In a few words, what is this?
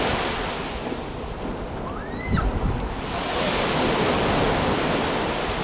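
ocean waves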